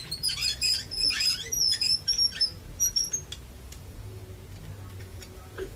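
Padded swivel office chair squeaking: a quick run of short, high-pitched squeaks as a foot bears down on its tilting seat during lunges. The squeaks fade out about three seconds in.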